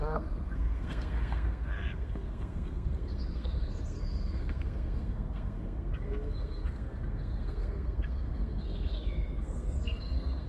Borbeck - Mitte, Essen, Deutschland - essen, schloß borbeck, lake with ducks
Im Schloßpark Borbeck an einem Ententeich.
In the Park of Schloß Borbeck at a lake with ducks.
Projekt - Stadtklang//: Hörorte - topographic field recordings and social ambiences
Essen, Germany, 18 April